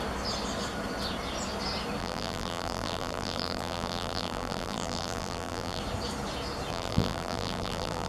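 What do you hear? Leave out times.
Wild birds chirping and singing over a steady outdoor noise haze.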